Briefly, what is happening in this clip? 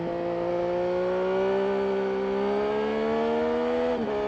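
A 2007 Triumph Street Triple 675's inline-three engine running under way through a Roads Italia aftermarket exhaust fitted with its dB killer.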